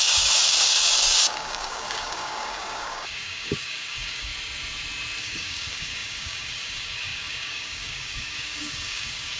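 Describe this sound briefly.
Sliced shallots frying in oil in a pan.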